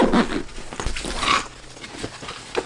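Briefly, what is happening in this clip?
Kitchen handling noises.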